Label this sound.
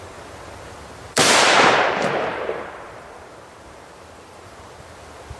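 rifle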